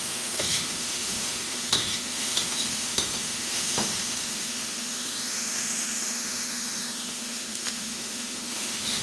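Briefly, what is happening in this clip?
Chopped cabbage and onion sizzling in a hot steel wok, stir-fried with a metal wok spatula that scrapes and clicks against the pan every so often.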